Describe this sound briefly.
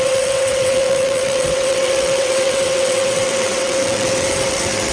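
Stock Sweepers S8400 road sweeper on a Volvo FM truck working.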